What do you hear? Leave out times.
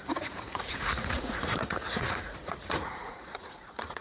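Brittle plastic trim clips snapping and cracking as a side trim is levered off the windscreen pillar of a Range Rover Sport with a pry tool.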